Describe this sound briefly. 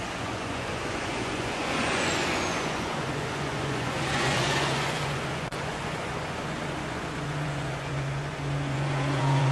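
Road traffic.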